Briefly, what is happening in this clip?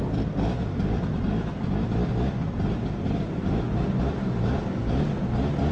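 An old Vespa scooter's two-stroke engine running steadily, with a loud, continuous motor drone.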